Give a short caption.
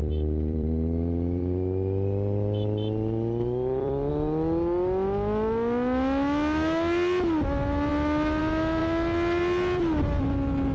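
Kawasaki Z900 inline-four motorcycle engine and exhaust under way.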